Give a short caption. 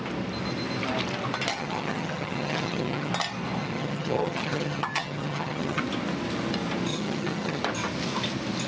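Food sizzling in a wok, with a metal ladle scraping and clinking against the pan over and over, over a steady low hum.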